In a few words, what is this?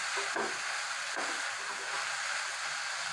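frying food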